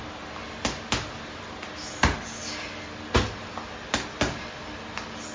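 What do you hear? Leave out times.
Gloved punches landing on an Everlast heavy bag: a string of sharp thuds at an irregular pace, often two or three in quick succession, over a steady low hum.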